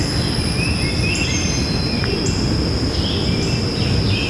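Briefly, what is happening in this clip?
Woodland ambience: small birds calling and singing in short repeated phrases over a steady high-pitched insect drone and a low background rumble.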